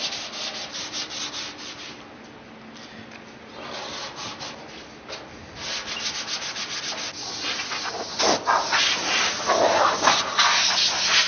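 Hand sanding a clear-coated panel with worn 220-grit sandpaper: quick, even back-and-forth strokes at about three or four a second, which pause, then resume as louder, irregular scrubbing. A faint steady hum comes in about eight seconds in.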